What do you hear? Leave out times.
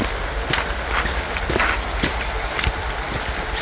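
Footsteps of a person walking along a dirt and leaf-strewn forest trail: an even run of steps over a low steady rumble on the microphone.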